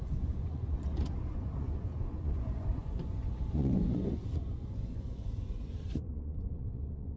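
Car driving, heard from inside the cabin: a steady low road and engine rumble, with a brief louder swell about three and a half seconds in.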